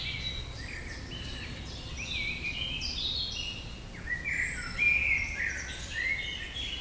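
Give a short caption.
Woodland birds singing over a steady low rushing background.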